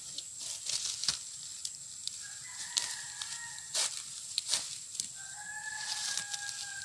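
A rooster crowing twice, each crow a held call of one to two seconds. Under it come sharp crackles and rustles of fern stems being pulled by hand.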